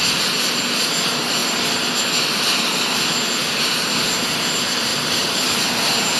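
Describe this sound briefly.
Steady jet aircraft turbine noise: an even rush with a constant low hum and a thin high whine, unchanging throughout.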